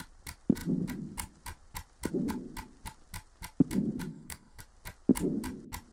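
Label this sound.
clock ticking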